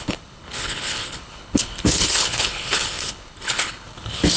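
Plastic packaging and paper rustling and crinkling as craft-kit items are handled, in short spells about two seconds in and near the end, with a single light click just before the first.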